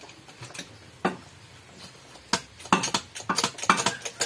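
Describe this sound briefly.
Sharp metallic clicks and clinks of tools and parts working on an engine being fitted into a car's engine bay.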